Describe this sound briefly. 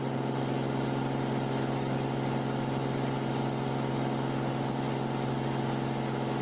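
Cirrus SR22's six-cylinder piston engine and propeller running at steady power: one even drone.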